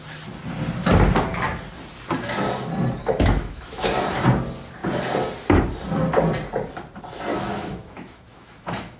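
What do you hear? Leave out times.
Herman Miller Envelop desk's movable work surface being pulled toward and pushed back along its glide mechanism, sliding with rubbing and repeated knocks and clunks.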